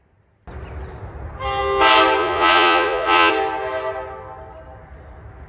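Nathan K5LA five-chime air horn from Amtrak F40 370, blown on a single-stage manual valve. The chord builds in about half a second, swells three times as the valve is worked, then dies away over a second or two. Crickets give a steady high chirr underneath.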